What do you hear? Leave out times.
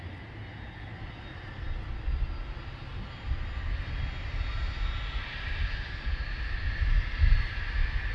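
Avro RJ100's four Honeywell LF507 turbofan engines running at low power while the jet taxis onto the runway: a low rumble with a high whine that grows steadily louder.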